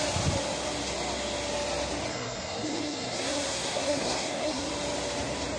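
Concrete pump running steadily, a continuous machine din with a faint hum in it. Two dull low knocks near the start.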